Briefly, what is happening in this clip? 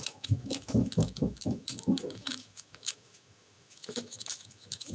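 Irregular plastic clicks, snaps and short scrapes as the plastic housing parts of a Braun Series 5 electric shaver are unhooked and pulled apart by hand.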